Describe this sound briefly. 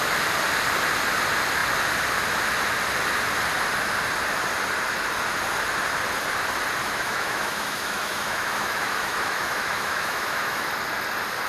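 Steady rushing wind noise buffeting a keychain camera's microphone as it comes down fast from high altitude toward a field.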